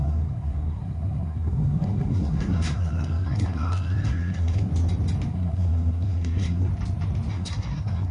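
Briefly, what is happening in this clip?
Tram running on rails.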